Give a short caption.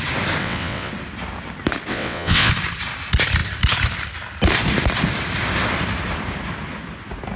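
Fireworks going off in quick succession: about seven loud, sharp bangs at uneven intervals, each trailing off in a rolling echo, with a few smaller pops between them.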